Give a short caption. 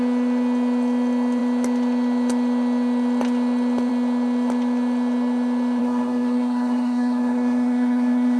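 Dash hot air popcorn popper running, its fan motor giving a loud, steady hum.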